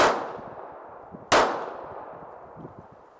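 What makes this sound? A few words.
pistol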